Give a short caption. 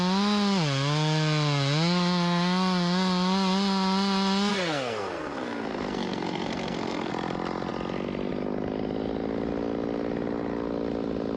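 Two-stroke chainsaw idling.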